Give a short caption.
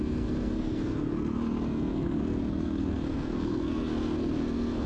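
Vehicle engine running steadily at low speed, its pitch wavering up and down with the throttle, over a low rumble.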